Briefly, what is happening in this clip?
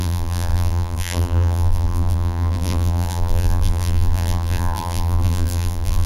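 Knitting needles and yarn being worked stitch by stitch: faint, irregular small clicks and rubbing, over a steady low hum.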